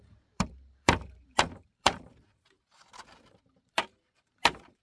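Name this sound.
chopping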